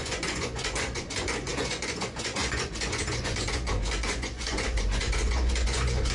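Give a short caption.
Shoe-repair leather sewing machine stitching a shoe sole, its needle running in a rapid, steady clatter. A low hum lies under it for much of the time.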